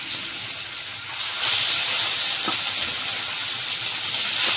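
Turmeric-rubbed fish pieces sizzling in hot oil in a kadai, a steady hiss that grows louder about one and a half seconds in as a second piece goes into the oil.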